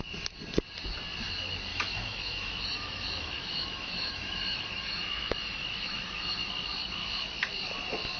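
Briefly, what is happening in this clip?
Insects chirring in a steady, high-pitched chorus.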